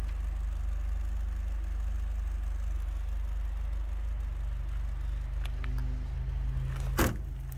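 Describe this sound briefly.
Mercedes-Benz 230E's 2.3-litre four-cylinder petrol engine idling steadily.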